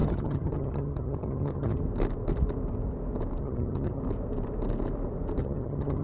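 A bicycle rolling over asphalt, heard through a handlebar-mounted camera: low wind rumble on the microphone with frequent small clicks and crackles.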